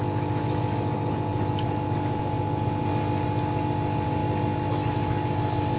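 A motor hums steadily at one unchanging pitch over the faint sound of running water.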